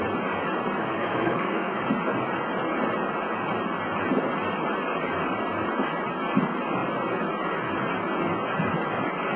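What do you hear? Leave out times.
A historic sawmill's frame saw and its belt drives running, a steady dense mechanical clatter and rush that fills the shed.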